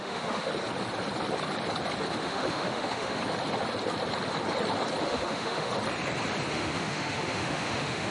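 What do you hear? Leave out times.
Man-made waterfall.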